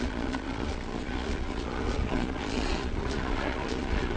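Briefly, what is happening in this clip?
Mountain bike being ridden over a dirt trail: knobby tyres rolling, with the bike rattling and clicking over bumps and wind rushing on the microphone.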